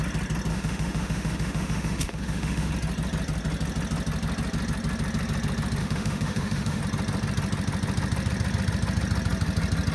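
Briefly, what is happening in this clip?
1946 Harley-Davidson WL's 45 cubic inch flathead V-twin idling with a steady, even pulse.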